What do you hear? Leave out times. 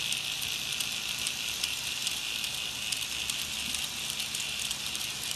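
Model Class 66 diesel hauling a long goods train on a model railway.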